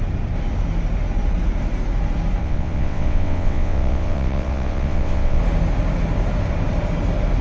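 Steady low rumble and hum inside a Cleveland RTA Red Line rapid transit railcar standing at a platform.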